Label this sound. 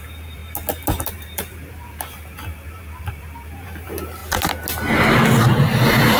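computer keyboard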